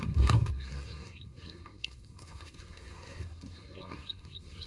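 Water trickling and sloshing as bare hands work in wet mud and water, with a low bump in the first second.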